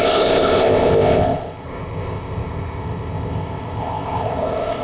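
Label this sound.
metro train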